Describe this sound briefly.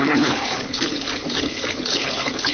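Hand milking a cow into a metal pail: fast, rhythmic squirts of milk jetting from the teats and hissing into the frothy milk already in the pail.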